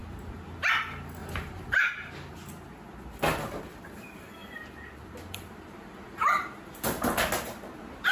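Pomeranian puppy giving short, high-pitched barks, about five of them at uneven gaps, his first little barks. A quick run of clicks and clatters comes just after six and a half seconds in.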